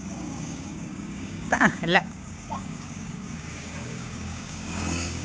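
Low, steady rumble of a motor vehicle going by, growing louder near the end. A short voice call, the loudest sound, comes about one and a half seconds in.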